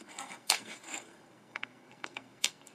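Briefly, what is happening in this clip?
Irregular sharp clicks and short scrapes of hand tools against the metal parts of a Singer 201-2 potted sewing machine motor being taken apart.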